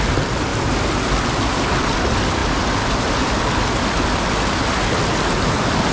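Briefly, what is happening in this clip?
Fast-flowing mountain river rushing close by: a loud, steady wash of water noise with no letup.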